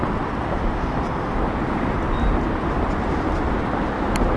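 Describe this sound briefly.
Street ambience with steady traffic noise.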